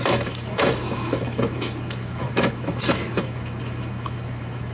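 A few light knocks and clicks as a glass bottle and paintbrush are handled and repositioned, over a steady low hum. The knocks stop about three and a half seconds in.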